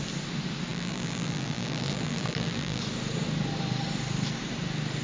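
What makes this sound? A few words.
background noise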